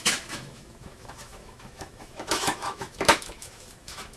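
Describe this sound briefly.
Panini Flux trading-card hanger box and packaging being handled and opened by hand.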